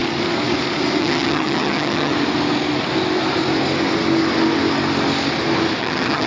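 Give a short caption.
Racing kart engines heard from trackside, their steady buzzing notes swelling and fading as karts pass in turn.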